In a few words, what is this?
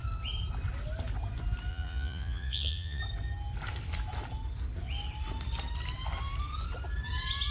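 gliding tones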